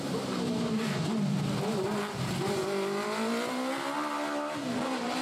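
Motorbike-engined hill climb race car accelerating hard, its high-revving engine note climbing and falling. The pitch drops sharply about two seconds in and again about four and a half seconds in, then climbs again.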